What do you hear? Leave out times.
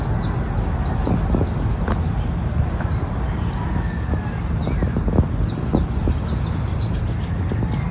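A dense chorus of birds chirping.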